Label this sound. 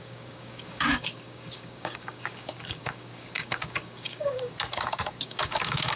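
fork and bowl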